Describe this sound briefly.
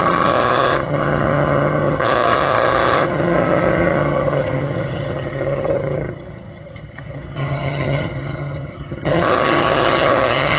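Dirt bike engine heard from the rider's helmet, its pitch rising and falling as the throttle is opened and closed.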